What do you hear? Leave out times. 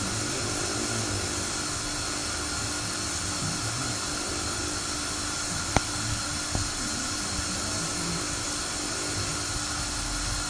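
Samsung WW80J5555FWEU washing machine on its delicates cycle, pausing between drum turns.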